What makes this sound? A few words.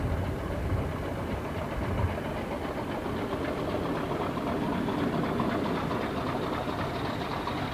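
diesel locomotive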